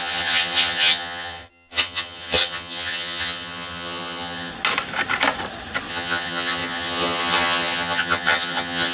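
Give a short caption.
Tinted clear plastic guard being handled and fitted over a lathe's pulley: scattered clicks, taps and rubbing as the sheet knocks against metal posts and parts.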